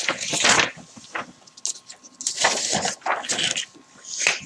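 Irregular rustling and short knocks of paper and camera being handled as the drawing sheet is changed.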